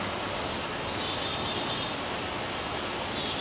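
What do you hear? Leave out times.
Small birds calling with short, high, thin chirps that slide downward in pitch, repeated irregularly over a steady outdoor background hiss.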